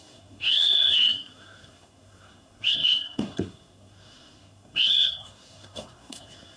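French bulldog puppy whining: three short, high-pitched cries about two seconds apart, with a sharp tap about three seconds in.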